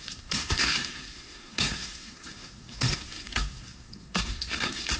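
Machete chopping harvested cassava roots and stems: a series of sharp, irregularly spaced chops, coming closer together near the end.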